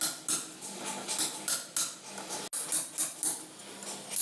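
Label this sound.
hammer and chisel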